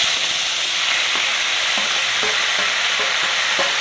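Chopped fiddlehead fern greens, potato and tomato tipped into hot oil in a wok, sizzling loudly and steadily, with a few faint clicks of utensils.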